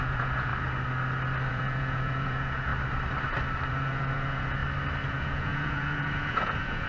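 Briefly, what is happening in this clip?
An engine running at a steady speed with a constant hum.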